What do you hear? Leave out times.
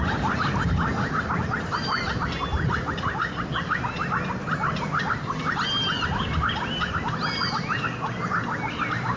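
A steady outdoor chorus of animal calls.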